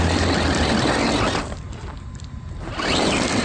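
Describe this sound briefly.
Absima Sherpa RC crawler climbing a loose gravel pile, its tyres crunching and scrabbling over stones. The noise comes in two spells.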